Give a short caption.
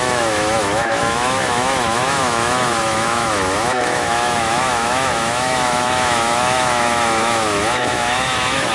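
Large two-stroke chainsaw running under load while ripping lengthwise through soft pulai (kayu susu) wood, its engine pitch wavering up and down repeatedly as the chain cuts.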